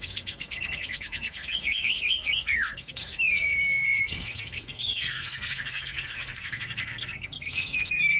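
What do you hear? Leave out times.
Many small songbirds calling at once in a noisy, overlapping chorus. It is made of quick runs of short falling whistled notes, high chirps and trills.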